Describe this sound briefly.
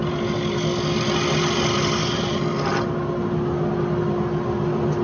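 Wood lathe motor running with a steady hum.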